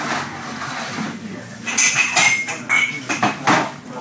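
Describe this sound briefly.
Metal pots, plates and cutlery clinking.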